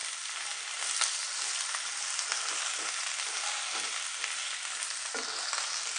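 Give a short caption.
Chopped vegetables sizzling in coconut oil in a non-stick pan while a spatula stirs them, with a steady hiss and repeated short scrapes and clacks of the spatula against the pan.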